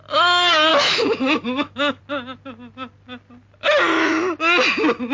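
Elderly woman wailing and sobbing in grief: a long wavering cry, then a string of short gasping sobs, then two more loud anguished cries near the end.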